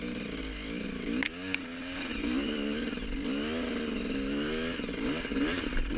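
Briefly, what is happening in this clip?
GasGas enduro motorcycle engine revving up and down over and over as the throttle is worked, heard from the rider's helmet. A few sharp knocks cut through.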